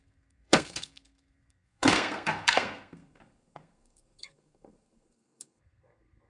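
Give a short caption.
Small metal DC gear motors and parts being set down on a cutting mat.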